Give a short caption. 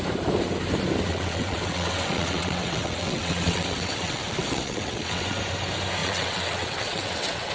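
Kubota DC-70 combine harvester's diesel engine running steadily as it cuts rice: a low, even hum over the noise of the working machine.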